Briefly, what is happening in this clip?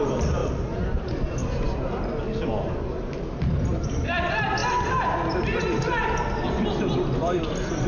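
Futsal being played in a large sports hall: a ball struck and bouncing on the hard court, each knock echoing round the hall.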